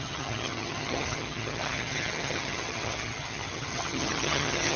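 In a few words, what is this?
ocean waves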